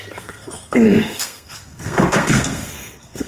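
Someone rummaging and moving things about, with scattered knocks and handling noise and a short grunt-like vocal sound about half a second in.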